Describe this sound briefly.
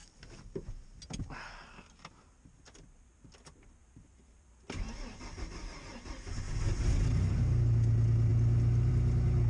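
A 1997 Ford F-150's six-cylinder engine cold-starting at −35 °F. After a few clicks and knocks.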